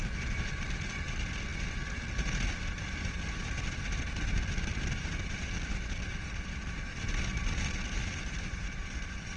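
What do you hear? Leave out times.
Steady road and wind rumble from a vehicle pacing an empty coal train, the train's hopper cars rolling alongside. The noise holds even, with no sudden sounds and no change as the mid-train locomotives go by.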